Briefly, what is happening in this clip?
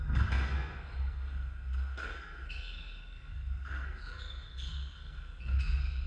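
Squash rally.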